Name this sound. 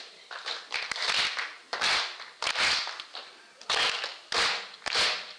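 hand claps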